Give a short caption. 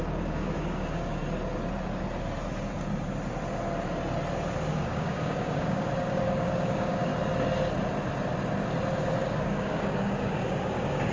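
Diesel engine of a JCB JS140 tracked excavator running steadily under load, with a steady whine, as the machine crawls up onto a flatbed trailer.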